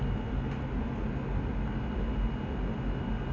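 A steady low hum under an even hiss, with no distinct events.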